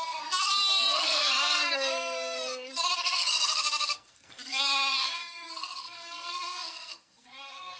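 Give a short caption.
Many Zwartbles lambs bleating, hungry and calling for food.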